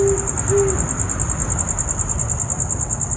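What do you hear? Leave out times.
An owl hooting.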